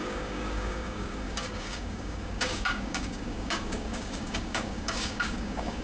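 Egg crepes sizzling on a flat-top griddle, with a metal scraper clicking and scraping on the steel plate: about eight sharp clicks, starting a little before halfway.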